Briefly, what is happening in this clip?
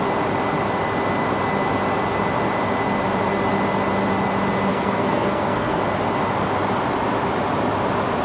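Steady hiss and low hum of a stationary E3 series Shinkansen's cooling fans and auxiliary equipment running at the platform.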